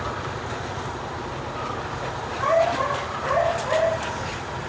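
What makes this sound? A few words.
dog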